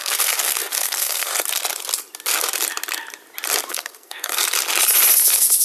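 Foil-lined plastic snack packet crinkling as it is torn open and handled, in several stretches with short pauses; in the later part the packet is tipped to pour the coated roasted peanuts out.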